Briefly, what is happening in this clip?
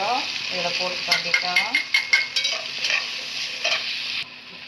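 Vegetables and onions sizzling as they fry in oil in a non-stick pan, stirred and turned with metal tongs. Short squeaky tones that rise and fall come and go over the steady sizzle.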